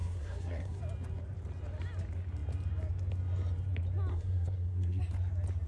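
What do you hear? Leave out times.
Distant, indistinct voices of people over a steady low rumble.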